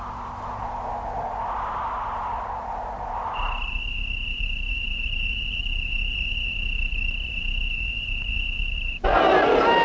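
A soft rushing noise swells and fades for about four seconds. A single steady, high, whistle-like tone then holds for about five and a half seconds over a faint low rumble. Near the end it cuts off suddenly into a crowd's voices and shouts.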